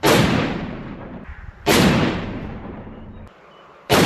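Three shots from a Savage .338 Lapua Magnum bolt-action rifle fitted with a tuner muzzle brake, each a sharp crack followed by a long fading echo. They come near the start, about one and a half seconds in, and near the end.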